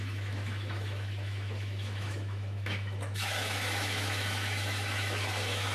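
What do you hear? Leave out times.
Kitchen tap running hot water into a plastic bowl of rice as the rice is rinsed.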